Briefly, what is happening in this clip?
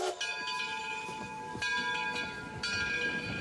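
Steam locomotive Edison No. 1 blowing its chime steam whistle in four blasts: long, long, short, long, the standard signal for a grade crossing.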